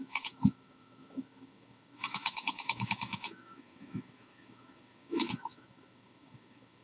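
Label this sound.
computer mouse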